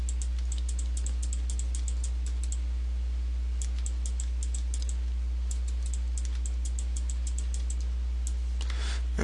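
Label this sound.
computer mouse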